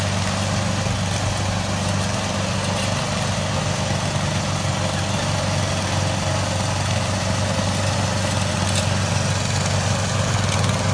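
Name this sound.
small engine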